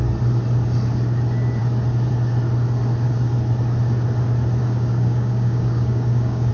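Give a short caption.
A steady low hum.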